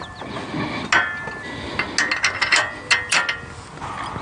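Steel three-point hitch parts clinking as a pin and bushing are worked into the top link by hand: several sharp metallic clicks with a brief ringing, one about a second in and a quick cluster between two and three and a half seconds.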